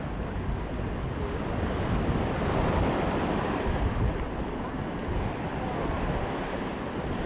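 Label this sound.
waves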